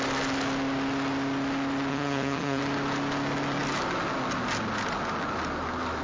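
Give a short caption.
Proton Satria Neo's four-cylinder engine heard from inside the cabin under hard track driving, revving up through the gears and dropping sharply on lifts and downshifts.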